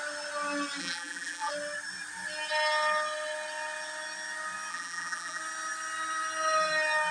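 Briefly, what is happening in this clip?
Trim router spindle on a DIY CNC machine running at high speed while carving a pattern into a laminated MDF panel: a steady whine whose pitch shifts a little as the cut goes, swelling louder a few times.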